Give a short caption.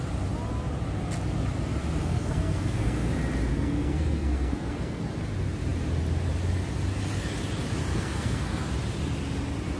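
Road traffic on a busy city avenue: a steady stream of cars passing, with a few louder vehicle passes.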